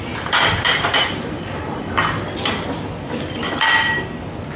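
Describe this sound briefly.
Hard objects clinking and clattering.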